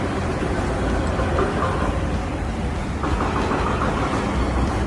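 City street traffic noise: a steady rumble of passing vehicles, with a higher hum that comes and goes.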